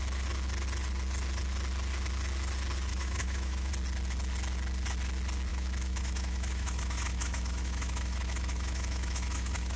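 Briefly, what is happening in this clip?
1969 Dodge A100 van's 318 V8 idling steadily while it warms up after a cold start, heard close with the engine cover off.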